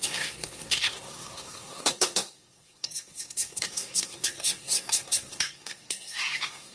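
Metal spatula scraping and clinking against a wok, stirring a thick chicken satay sauce with freshly pounded peanuts mixed in. The strokes stop briefly about two and a half seconds in, then go on.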